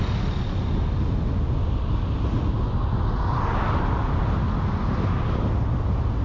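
Car driving along a road: a steady low rumble of tyre and wind noise, swelling briefly about halfway through.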